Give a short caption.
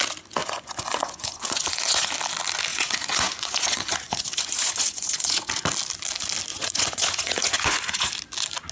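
Plastic shrink wrap being torn and crinkled off a Blu-ray case: a dense, crackling rustle with many sharp snaps.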